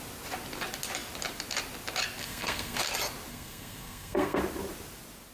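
Small clicks and light rattles of a TIG torch being taken apart by hand, its ceramic cup removed and the tungsten and collet body handled, then two quick knocks about four seconds in as a ceramic cup is set down on the bench.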